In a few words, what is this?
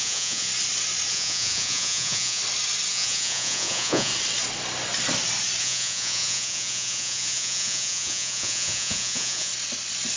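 spray foam gun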